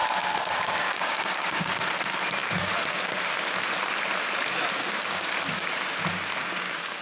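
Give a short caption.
Audience applauding.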